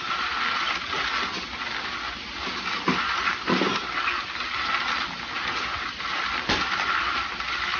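Small motor of a battery-powered cat toy whirring steadily under a fabric mat, with a few soft knocks about two and a half, three and a half and six and a half seconds in.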